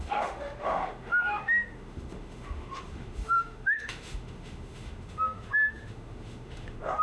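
A man whistling through cupped hands, mimicking an animal call. He makes short rising chirps in pairs, a lower note then a higher one, about every two seconds. Laughter and voices break in near the end.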